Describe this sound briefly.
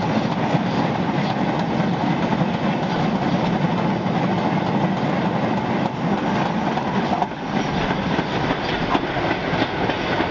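A goods train of vans hauled by a BR Standard Class 4 2-6-4 tank steam locomotive going past, its wheels clattering over the rail joints.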